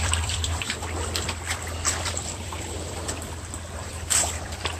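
Shallow brook trickling over stones, with a steady low rumble underneath and a sharp tap about four seconds in.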